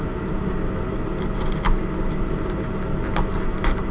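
Black tape being peeled up by hand from a flight controller board and its wires, giving a few short crackles and rips over a steady low hum.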